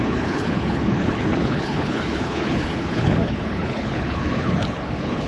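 Wind buffeting the microphone as a steady, fluttering low rumble and hiss, with a faint click about four and a half seconds in.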